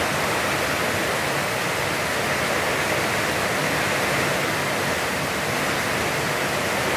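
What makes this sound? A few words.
rain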